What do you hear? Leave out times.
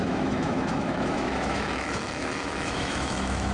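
A pack of dirt-track stock cars running together around the oval, their engines making a loud, steady drone.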